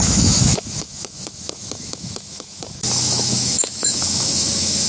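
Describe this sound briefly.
A stone knocking a small tent peg into hard, stony ground.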